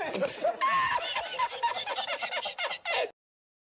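People laughing and snickering in short vocal bursts, cut off abruptly just after three seconds in.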